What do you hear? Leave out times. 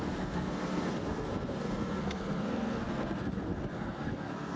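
Motor scooter engine running on the move.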